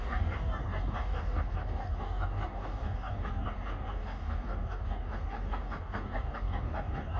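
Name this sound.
train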